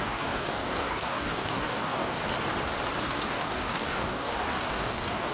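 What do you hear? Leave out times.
Steady rain falling on a surface, an even hiss with many small drop ticks scattered through it.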